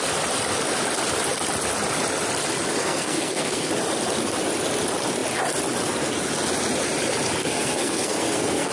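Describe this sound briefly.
River water flowing steadily over stones and gravel at the bank.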